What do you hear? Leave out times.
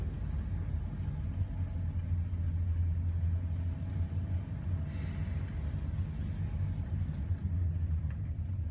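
Car driving slowly through city traffic: a steady low rumble of engine and road noise.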